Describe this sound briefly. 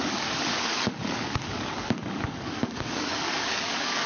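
Aerial fireworks display: shells bursting with sharp bangs, scattered irregularly and at times in quick clusters of several, over a continuous noisy background.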